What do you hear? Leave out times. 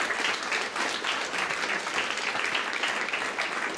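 Audience applause.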